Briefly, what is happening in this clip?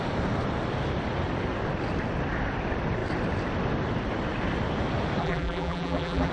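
Steady rushing wind on the onboard FPV camera's microphone as the Easystar 2 RC plane flies at altitude, with no motor note to be heard.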